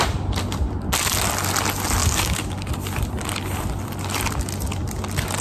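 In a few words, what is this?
plastic bag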